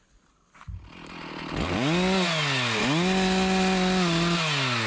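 Two-stroke chainsaw starting about half a second in and revving up twice, with a brief dip between the revs, then slowing steadily back toward idle.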